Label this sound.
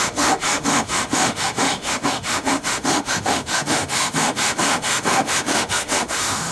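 scouring pad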